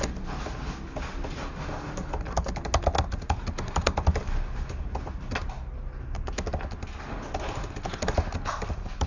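Typing on a computer keyboard: irregular key clicks in two spells, with a short pause around the middle.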